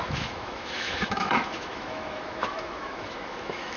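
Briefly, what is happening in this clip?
Chef's knife cutting half an onion on a wooden chopping board.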